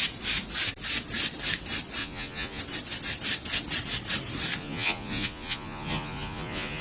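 Flat bristle brush stroking wood stain onto a small basswood piece: quick scratchy brush strokes about three a second, with one sharper tap about four and a half seconds in.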